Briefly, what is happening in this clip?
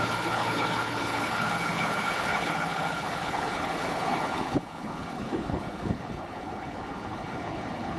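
Class 153 diesel railcar departing under power.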